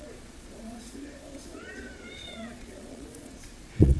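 A faint animal call over near silence: a single cry that rises and falls in pitch about halfway through.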